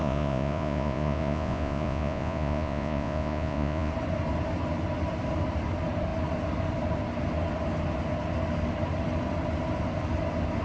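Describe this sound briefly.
Steady mechanical drone of machinery running in a spray booth: an even rush of air with low rumble and a couple of steady whining tones, unchanging throughout.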